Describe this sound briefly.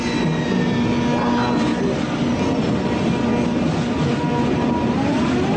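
ICE 3 (class 406) high-speed electric train pulling slowly out of a station, its traction equipment giving steady whining tones.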